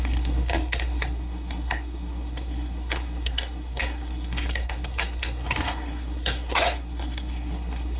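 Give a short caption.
Kitchen scissors snipping through the shell and legs of a soy-marinated raw crab, and the shell cracking as it is pulled apart by hand. The clicks are sharp and irregular, over a steady low hum.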